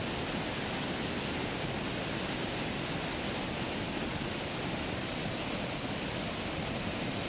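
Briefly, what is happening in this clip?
Flood water released from a dam's gates rushing and churning down the Uji River: a steady, loud white-water roar with no pause.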